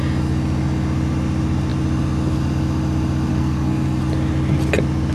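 A steady low machine hum, with a faint click about four and a half seconds in.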